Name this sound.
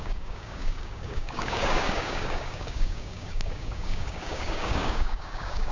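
wind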